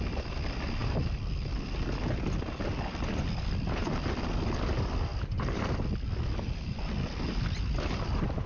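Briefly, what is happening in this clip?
Mountain bike riding fast downhill on a dirt trail: wind buffeting the microphone over a rumble of tyres and rattling bike, with scattered knocks from bumps in the trail.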